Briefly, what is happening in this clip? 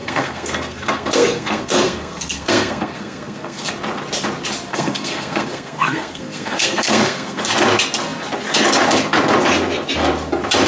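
Poodle puppies playing: irregular short knocks and scuffles as they tumble over foam mats, with occasional puppy whimpers.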